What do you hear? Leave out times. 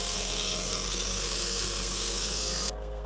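Sandblasting gun hissing steadily as it blasts an alloy motorcycle wheel.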